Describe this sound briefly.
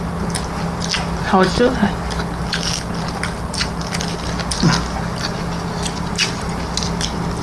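Close-up chewing of a crisp vegetable salad.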